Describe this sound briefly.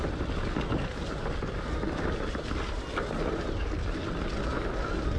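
Steady riding noise from an electric mountain bike on a wet, leaf-covered trail: tyres rolling over damp leaves and mud, mixed with wind on the microphone.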